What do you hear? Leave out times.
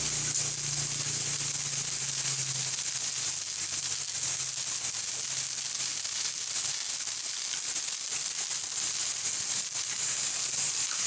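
Greens sizzling in a frying pan over an open wood fire: a steady hiss with scattered small crackles.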